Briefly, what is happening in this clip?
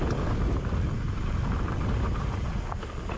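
Wind buffeting an action-camera microphone while a mountain bike rolls over a loose, rocky trail, with the tyres crunching on gravel and scattered clicks and rattles from stones and the bike.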